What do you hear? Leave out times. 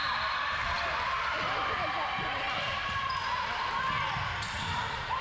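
Volleyball rally in a large gym: sharp hits of the ball and shoes on the hardwood court, under constant voices of players and spectators calling and cheering.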